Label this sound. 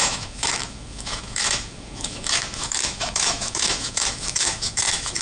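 scissors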